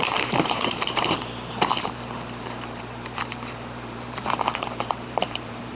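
Clear plastic comic book sleeves crinkling as the comics are handled. The crackling comes in three bursts: a long one at the start, a short one about one and a half seconds in, and another around four and a half seconds in.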